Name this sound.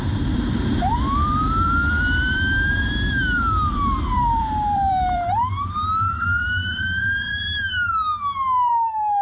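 siren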